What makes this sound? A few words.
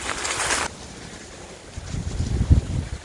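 bike tyres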